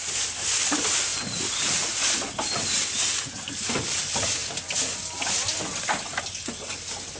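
Goats tearing at and chewing fresh green grass fodder close to the microphone: irregular crunching and rustling of leaves and stems.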